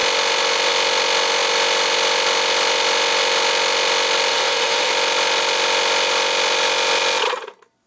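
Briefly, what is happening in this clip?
Campbell Hausfeld FP2028 one-gallon, 120 V air compressor running steadily as it fills its tank.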